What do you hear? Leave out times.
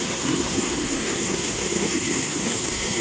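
Water gushing steadily from the fountains of a splash-pool water slide and splashing into the shallow pool.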